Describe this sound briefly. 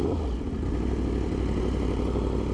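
Motorcycle engine running at low speed under the rider, with a steady low rumble.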